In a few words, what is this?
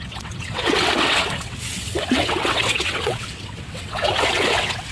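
water splashing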